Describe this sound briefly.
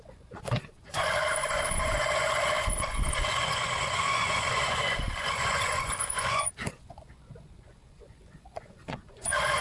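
Mini-lathe running in three stretches, its motor and spindle giving a steady whine while it turns a thin metal rod in the chuck.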